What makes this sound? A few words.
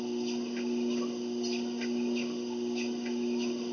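treadmill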